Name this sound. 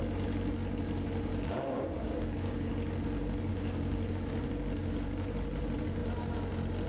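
motorcycle engine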